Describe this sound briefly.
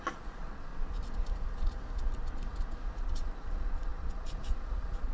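Cotton swab scrubbing flux off the solder joints of a circuit board, making faint irregular ticks and scratches over a low steady hum.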